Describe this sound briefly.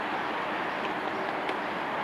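Steady rushing wind and road noise of a bicycle ride picked up by an action camera's microphone.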